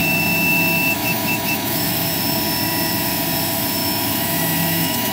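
ACMER Ascarva 4S desktop CNC router moving its gantry and carriage on the belt drive. Its stepper motors give a faint, steady high whine that breaks off briefly about one and a half seconds in, then resumes.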